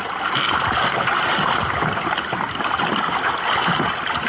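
Sea water sloshing and splashing irregularly around a wading man and the large tarpon he is holding alongside him.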